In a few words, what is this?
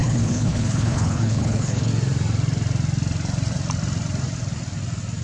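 vehicle engine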